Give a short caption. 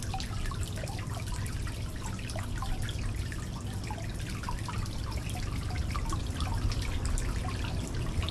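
Water dripping from a leaking, closed tap into a concrete sink: faint scattered drips over a low steady hiss.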